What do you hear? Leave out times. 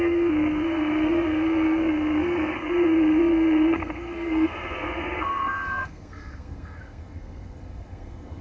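Shortwave transceiver's receive audio on the 30 m band.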